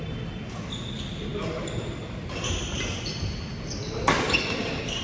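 Badminton rally in a large sports hall: short high squeaks of shoes on the court floor, and two sharp racket strikes on the shuttlecock in quick succession about four seconds in.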